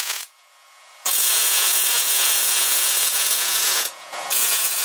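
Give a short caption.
Wire-feed welder arcing on steel: three runs of loud, steady crackling, each stopping suddenly, with short pauses between.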